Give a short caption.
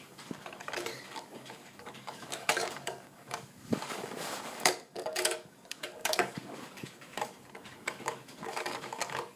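Hard plastic LEGO and Bionicle parts clicking and clattering irregularly as they are handled and knocked together and against a wooden tabletop, with a few sharper knocks along the way.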